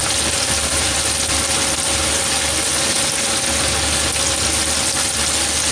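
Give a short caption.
Pieces of chicken thigh (karaage) deep-frying in hot oil in a frying pan, a steady sizzle, with chopsticks turning the pieces in the oil.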